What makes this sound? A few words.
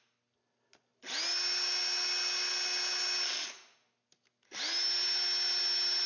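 drill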